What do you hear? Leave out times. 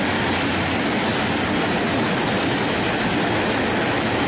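Taiwan Railway DR2900/DR3000 diesel multiple unit train pulling into a station: a steady drone of the underfloor diesel engines and the rumble of wheels on rail as the carriages pass.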